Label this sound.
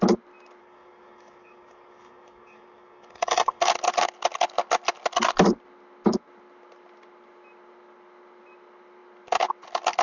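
Rubik's cube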